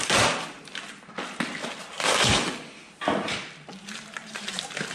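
Rustling and rubbing of a towel wiping a snowmobile's carbide runner (ski wear bar) by hand, in three swells with faint ticks of the metal bar being handled.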